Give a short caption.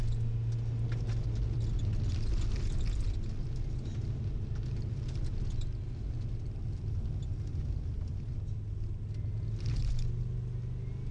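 Subaru driving on a gravel road, heard from inside the cabin: a steady low engine drone that shifts in pitch now and then, over the rush of tyres on gravel. A few brief louder rushes of road noise stand out.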